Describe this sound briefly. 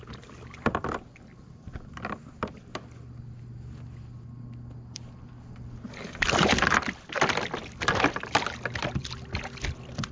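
Hands handling a just-caught crappie on a kayak: repeated bursts of rustling, clicks and water splashing in three spells, over a low steady hum.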